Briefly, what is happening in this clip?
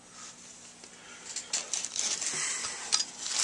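Plastic bag crinkling and rustling as a jar of polishing compound is handled and its lid worked off.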